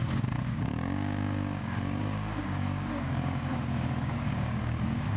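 Quad (ATV) engine revving as the bogged quad tries to drive out of deep mud; the revs climb about a second in and then rise and fall.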